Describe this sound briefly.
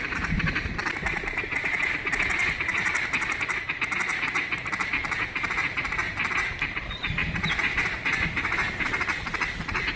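A large number of ducks quacking and chattering continuously, many calls overlapping into one steady din.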